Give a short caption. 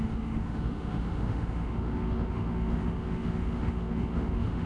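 Suzuki GW250's 248 cc parallel-twin engine pulling under acceleration.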